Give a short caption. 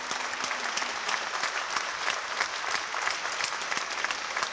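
Audience applauding steadily.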